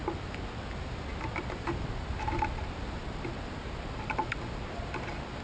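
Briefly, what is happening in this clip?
Dark-eyed junco pecking at seed on a wooden board feeder: faint, scattered light taps.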